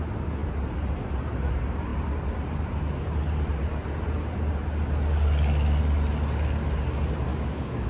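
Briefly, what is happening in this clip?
Steady road traffic from the busy road below.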